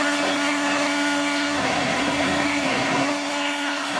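Handheld hair dryer running steadily on heat, a rush of blown air with a steady hum under it, warming the adhesive tape on a windscreen bracket.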